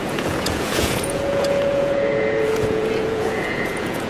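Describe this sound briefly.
Indistinct voices over a steady, noisy background.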